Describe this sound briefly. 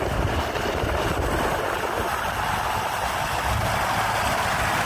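Renault tractor units driving past one after another over slushy snow: diesel engines running with a low rumble and tyre hiss that swell and fade several times as each truck goes by.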